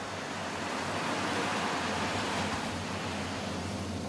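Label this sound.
surf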